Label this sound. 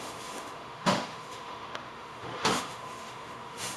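knock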